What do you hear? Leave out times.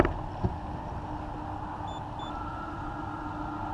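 Water washing along a First 30 sailboat's hull under sail, with wind noise, and several sharp knocks and clatters on deck.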